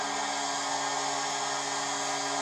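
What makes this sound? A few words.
goal horn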